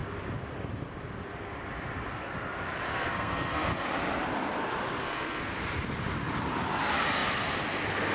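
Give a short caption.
Road traffic: cars passing one after another on the road close by, tyre and engine noise swelling and fading several times. The loudest pass comes late, with a low engine hum under it.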